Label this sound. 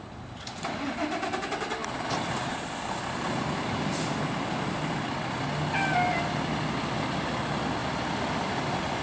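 fire engine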